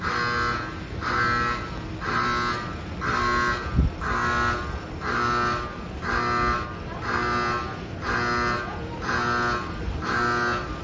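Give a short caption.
Railway emergency alarm buzzing at a station in an even, repeating on-off pattern of several stacked tones, a sign that an emergency stop has been triggered.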